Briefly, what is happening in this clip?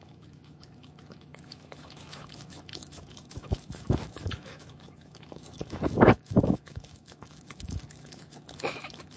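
A puppy licking peanut butter off a phone's camera, its tongue and mouth working right against the microphone in a quick run of wet clicks and smacks.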